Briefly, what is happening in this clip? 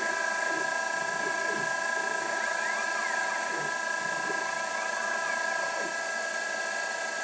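Denford Orac CNC lathe running with its spindle turning, a steady whine of several tones from the machine.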